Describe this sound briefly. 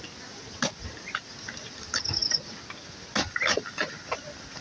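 A knife cutting through cabbage held in the hand, a scattering of sharp, crisp cuts and snaps of the leaves at irregular intervals. Now and then a short, high chirp sounds behind it.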